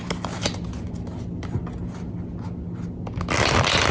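A deck of tarot cards handled with a few light clicks, then riffle-shuffled against a wooden tabletop about three and a half seconds in: a quick, dense run of card edges flicking together.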